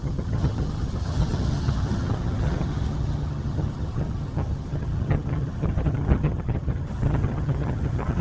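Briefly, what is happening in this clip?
Strong norte gale buffeting the microphone in uneven gusts, over the rush of rough surf breaking.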